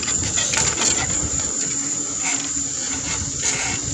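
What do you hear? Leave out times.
Wheels rolling over rough asphalt.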